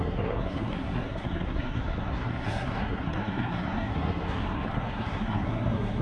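Semi-truck's diesel engine running steadily at low revs while the truck backs slowly in a straight line.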